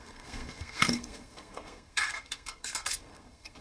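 Thin titanium panels of a Keith titanium folding wood stove clinking and tapping against each other as the stove is turned upright and its plate refitted. It is a loose scatter of light metallic clicks, busiest in the second half.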